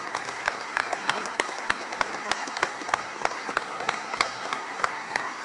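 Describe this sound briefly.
Audience applauding.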